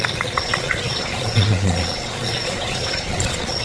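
Small puppies' claws clicking quickly on a polished concrete floor for about the first second. Under it runs a regular high chirping, about two chirps a second, typical of feeder crickets, with a brief low sound about one and a half seconds in.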